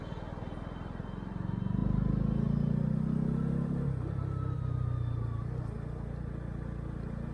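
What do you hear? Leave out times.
Honda CB125R's single-cylinder four-stroke engine through its stock exhaust, picked up by an action camera's built-in mic on the rider's chest.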